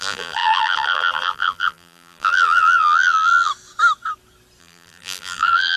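A high-pitched, wavering whimpering whine from a man's voice, in three drawn-out bursts with a wobbling pitch.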